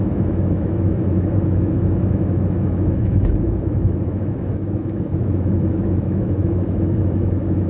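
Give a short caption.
Steady in-cabin noise of a car cruising at highway speed: a low, even engine drone over tyre and road rumble.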